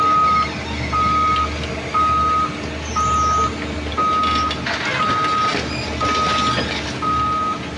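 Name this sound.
backup alarm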